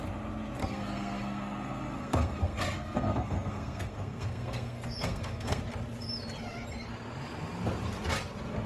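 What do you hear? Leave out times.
Mack LEU side-loader garbage truck's engine running steadily and revving up for the packer, with knocks and clatter as plastic recycling carts are tipped into the hopper.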